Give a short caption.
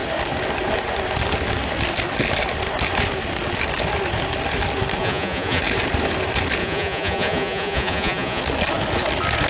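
Battery-powered Plarail toy train heard from on board, running on plastic track. The small electric motor and gearbox whirr steadily under irregular clicking and rattling from the wheels and track joints.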